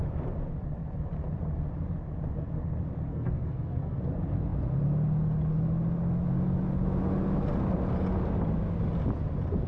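Dodge Ram 3500 pickup driving over a dirt track: a steady low rumble of the truck and wind buffeting the hood-mounted microphone. About halfway through, the engine note comes up clearly for a few seconds, steady and rising slightly.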